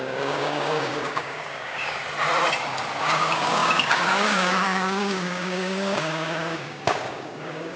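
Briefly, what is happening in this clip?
Rally cars at full throttle on a gravel stage, engines revving up hard and dropping back at each gear change as several cars pass in turn.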